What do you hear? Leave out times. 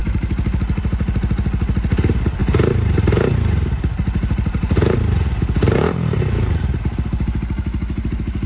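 Lexmoto LXR 125's single-cylinder four-stroke engine, remapped and breathing through a Lextek OP1 aftermarket exhaust, idling steadily.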